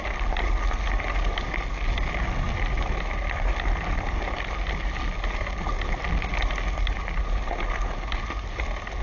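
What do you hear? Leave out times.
Tyres rolling over a gravel and dirt track, with many small clicks from the stones, a deep rumble of wind on the microphone and a faint steady hum.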